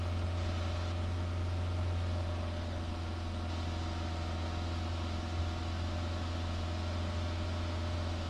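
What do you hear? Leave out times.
Toyota 2SZ-FE 1.3-litre four-cylinder engine idling steadily, heard close at the tailpipe, with slight swells in level now and then. The engine has just had an intake-cleaner treatment injected and is running while the cleaner burns off.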